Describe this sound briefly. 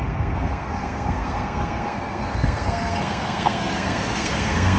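Fire engine siren wailing as the pumper approaches and passes. Its pitch falls slowly.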